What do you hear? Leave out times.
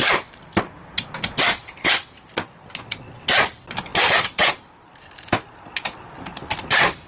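Pneumatic impact wrench hammering in short, repeated bursts as it spins out the transmission oil pan bolts one after another, about twenty bursts in all.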